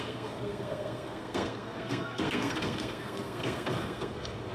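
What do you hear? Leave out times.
Rondo dough sheeter running with a steady motor hum.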